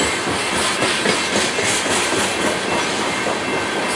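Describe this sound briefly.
Coal train's hopper cars rolling past: a steady rumble and clatter of steel wheels on the rails.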